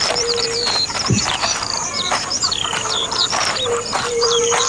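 Birds chirping in rapid short, repeated high calls, over a steady thin high-pitched tone, with a low pure tone sounding on and off. Near the end a whistle rises in pitch.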